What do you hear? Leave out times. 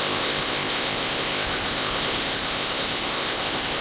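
Karcher K2 electric pressure washer running and spraying its jet onto a muddy concrete driveway: a steady, unbroken hiss with a low, even hum underneath.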